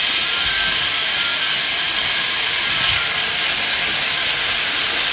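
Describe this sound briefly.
Chopped onions and red peppers sizzling steadily in hot oil in a pot as they soften with salt.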